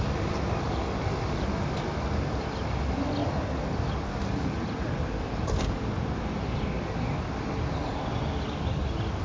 Ljudski vrt Stadium, Mladinska ulica, Maribor, Slovenia - aerobics class
the area around the stadium is very active with sports and physical ativities - from immediately outside the stadium an aerobics class could be heard taking place inside one of the buildings across the street.